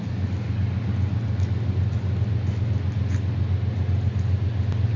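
Steady low rumble of distant diesel locomotives.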